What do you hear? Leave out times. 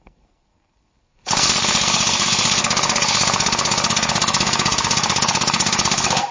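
Pneumatic air hammer driving a wheel bearing into a Suzuki TC125 motorcycle hub. It hammers in three bursts of rapid blows.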